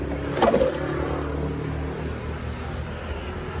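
Isuzu Trooper's side-hinged rear door unlatched and swung open with one sharp metallic clunk a little over half a second in. A steady low hum runs underneath.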